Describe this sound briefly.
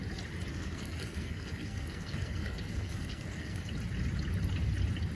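Steady rain falling and dripping.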